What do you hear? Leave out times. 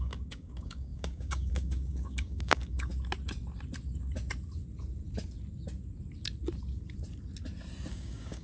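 Grilled crab being eaten: the shell is cracked and pulled apart by hand, and the crab is crunched and chewed, giving many small crackling clicks. A steady low hum runs underneath.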